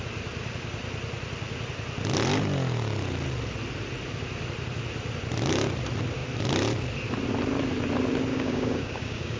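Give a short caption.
Quad bike engines revving in repeated bursts over a steady idle, the revs rising and falling as a quad stuck in deep mud is worked to pull free.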